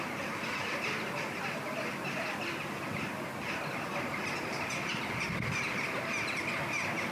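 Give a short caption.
A large flock of corvids calling in flight: many overlapping caws and squawks that go on without a break.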